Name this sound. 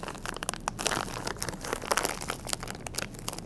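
plastic wrapper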